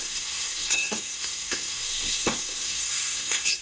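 Diced potatoes sizzling steadily as they fry in oil in a stainless steel kadhai. A steel spoon stirs them, clinking and scraping against the pan several times, loudest near the end.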